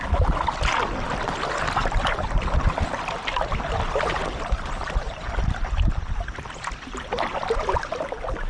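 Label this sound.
kayak paddling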